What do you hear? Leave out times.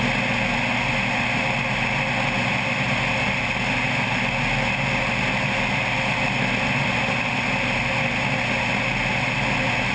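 Single-engine bush plane's engine and three-bladed propeller droning steadily in cruise flight, with wind rumbling on the externally mounted microphone.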